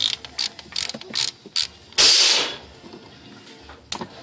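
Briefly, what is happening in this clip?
Hand socket ratchet clicking in short, irregular runs while backing out bolts under an intake manifold.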